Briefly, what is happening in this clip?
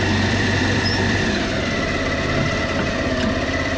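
Engine of a homemade three-wheeler trike running while it drives, with a thin high whine alongside. The engine gives several brief blips of revs.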